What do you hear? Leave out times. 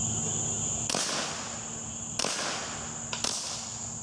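Suppressed Ruger 10/22 firing subsonic .22 Long Rifle rounds.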